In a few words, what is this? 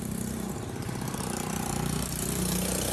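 vehicle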